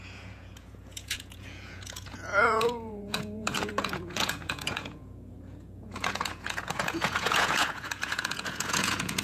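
Plastic toy trains clattering as they are handled, scattered clicks at first, then a dense run of clicks and rattles from about five and a half seconds in. A short voice-like sound falling in pitch about two and a half seconds in.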